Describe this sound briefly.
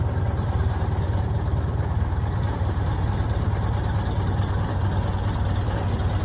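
An antique car engine idling steadily.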